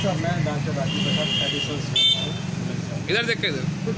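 Street traffic with a steady low engine hum and vehicle horns sounding, one held for nearly a second and one short. Indistinct voices run underneath.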